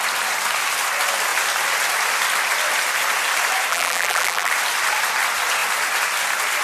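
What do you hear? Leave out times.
Audience applauding: a steady round of clapping from a full hall.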